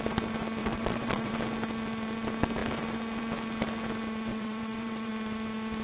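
Steady droning hum in the cockpit of a Robin DR400 gliding with its engine throttled back to idle, with a few faint clicks.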